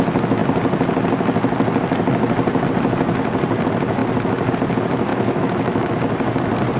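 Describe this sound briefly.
Many small DC motors spin bent wires against cardboard boxes, making a dense, steady clatter of countless fine taps and scratches, like rain on cardboard.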